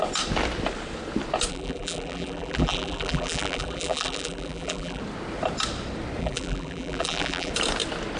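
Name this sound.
clicks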